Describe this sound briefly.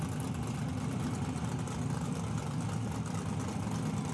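Drag-racing pickup truck's engine idling loudly and steadily, with no revving.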